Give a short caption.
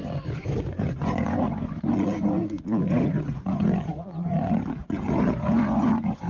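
A lion and a tiger roaring as they fight.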